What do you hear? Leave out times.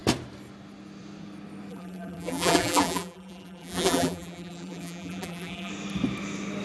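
Handling noises: several short scrapes and knocks.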